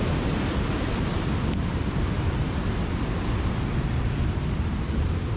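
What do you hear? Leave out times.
Steady rush of a mountain creek's runoff pouring as whitewater falls and rapids over a rock ledge, loud and unbroken.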